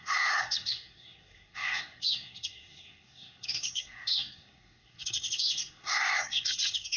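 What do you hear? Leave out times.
Common mynas calling: a string of short, harsh, chattering calls, often two or three in quick succession, coming thick and fast.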